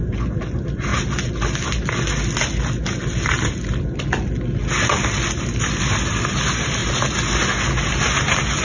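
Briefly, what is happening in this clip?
Plastic shipping mailer being torn open and its bubble-wrap packing crinkled and handled in stretches, with pauses between.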